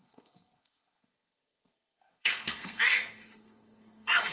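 A dog barking: three short, sharp barks starting about two and a half seconds in, over a low steady hum.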